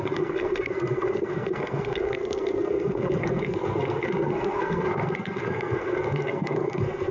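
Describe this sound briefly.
Underwater ambience picked up by a camera in shallow sea water: a steady low hum with sloshing water and a constant crackle of small clicks.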